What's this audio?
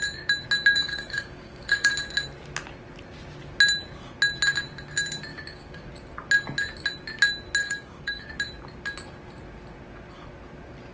Sound effects > Animals
Dog Dining Bowls 2
Two dogs eating out of porcelain bowls. Clanging and clattering of their dog tags hitting the edge of the bowls as they nosh.